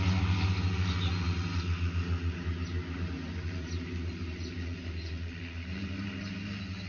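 JT16L multirotor agricultural spray drone's propellers and motors humming steadily at a low pitch, growing gradually quieter as it flies off.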